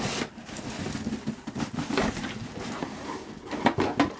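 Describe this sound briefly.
Cardboard shipping boxes being handled: rustling and scraping of cardboard with a few sharp knocks as flaps are folded and an inner box is pulled out.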